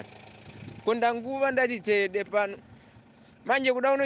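A voice speaking in short phrases with pauses, over low steady background noise.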